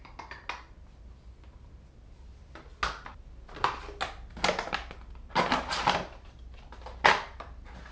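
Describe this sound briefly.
Toiletries being handled on a bathroom countertop: plastic bottles and a plastic caddy knocking and sliding as they are set down, with bursts of packaging rustle.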